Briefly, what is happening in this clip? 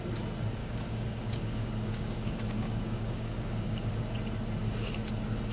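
Steady low hum of a car idling, heard from inside the closed cabin, with a few faint clicks over it.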